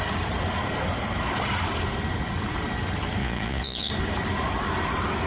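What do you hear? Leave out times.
High-pressure sewer jetter's engine-driven pump running with a steady drone.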